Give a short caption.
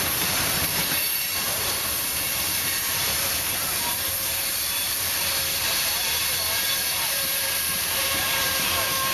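Loaded coal hopper cars of a long freight train rolling past close by, giving a steady rumble and hiss of wheels on rail.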